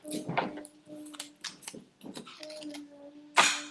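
Clicks and knocks of small things being handled on a kitchen table, with one sharp knock about three and a half seconds in. A faint, steady whining tone comes and goes twice underneath.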